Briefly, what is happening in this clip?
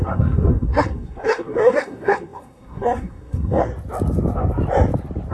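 Dogs barking and yipping in short, repeated calls over a low, uneven rumble.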